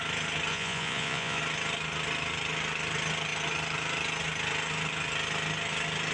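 A small engine running steadily with a rapid knocking beat, driving the pump that feeds a fire hose, over the hiss of the hose's water jet spraying onto the burned wooden boat hull.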